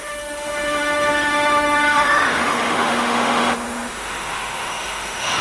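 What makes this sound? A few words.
train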